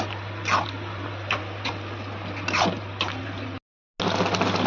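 Thick gajar halwa (grated carrots in milk) bubbling in a kadhai, with soft wet plops of bursting bubbles about once a second over a steady low hum. Near four seconds the sound drops out briefly and returns as a denser crackle.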